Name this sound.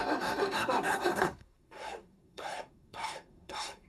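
hand tools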